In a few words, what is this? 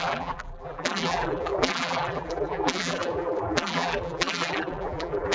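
shotgun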